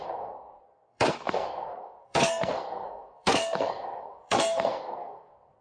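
FN 510 pistol firing 10mm rounds: four shots about a second apart, each ringing out and dying away over roughly a second.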